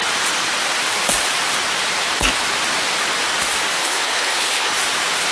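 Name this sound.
axe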